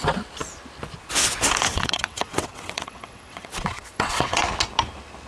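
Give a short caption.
Handling noise as a hand-held camera is picked up and moved about: irregular rustling, scraping and clicks of skin and fabric brushing over the microphone.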